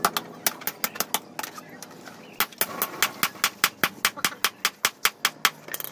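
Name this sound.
hammer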